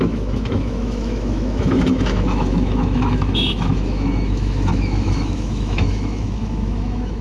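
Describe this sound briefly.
Caterpillar hydraulic excavator's diesel engine running steadily under load while it digs, with occasional knocks.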